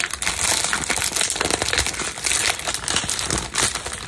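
Plastic mailer bag crinkling and rustling in hands in a series of irregular small crackles as it is pulled at and twisted in an attempt to tear it open by hand.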